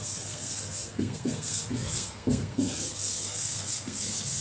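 Marker pen writing on a whiteboard: a run of short scratchy strokes as letters are drawn.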